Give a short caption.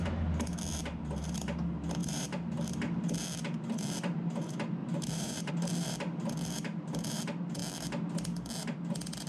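MIG welder laying short tack welds on a holed chainsaw muffler.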